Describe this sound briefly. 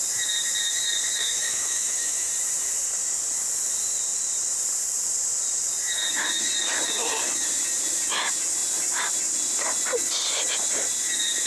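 Steady high-pitched chorus of crickets and other insects in forest ambience, with a thin high whistle that comes and goes a few times.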